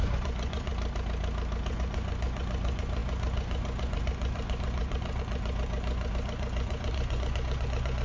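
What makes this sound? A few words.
tractor engine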